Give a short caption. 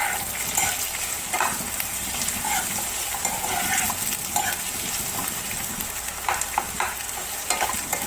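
Sliced onions sizzling in hot oil in a kadai as they are stirred with a spatula.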